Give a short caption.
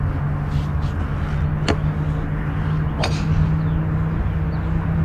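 A motor runs steadily in the background as a low drone with a held hum.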